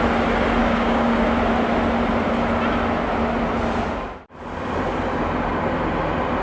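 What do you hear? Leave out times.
Diesel multiple units running through a station. A Great Western Railway unit passes on a far line with a steady diesel engine drone.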